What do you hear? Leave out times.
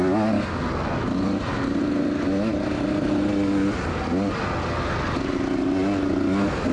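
Small-bore two-stroke dirt bike engine being ridden hard, revving up and easing off over and over, its pitch climbing and dropping with each throttle change and shift.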